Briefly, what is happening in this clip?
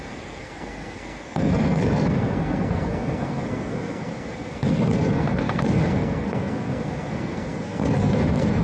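Aerial firework shells bursting.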